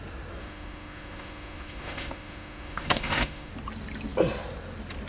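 A fish caught in a gill net splashing weakly at the surface as the net is hauled up against a wooden boat's side, with a few soft splashes and net rustles over a steady low rumble.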